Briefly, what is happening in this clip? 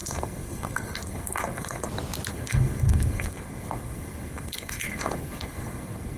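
Soft, irregular chewing mouth sounds: small wet clicks and smacks scattered through.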